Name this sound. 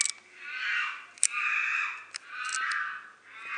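monkey; wolf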